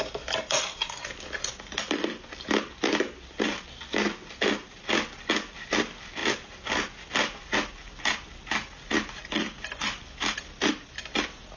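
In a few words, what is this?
ice crunching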